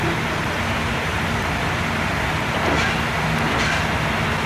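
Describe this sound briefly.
KiHa 183 series diesel multiple unit drawing slowly into a station, its diesel engines running with a steady low rumble that grows gradually louder as the train nears.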